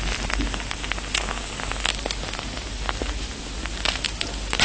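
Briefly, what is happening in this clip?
An unseen object handled close to the microphone.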